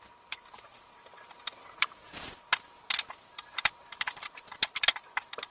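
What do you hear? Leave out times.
Wooden rolling pin rolling out stiff cracker dough on a silicone baking mat, with many irregular clicks and knocks as the pin presses and shifts against the mat and table.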